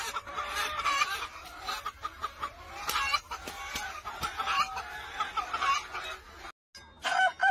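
Hens clucking, a quick run of short repeated calls. Near the end the sound cuts out briefly and a second chicken starts a run of evenly spaced clucks.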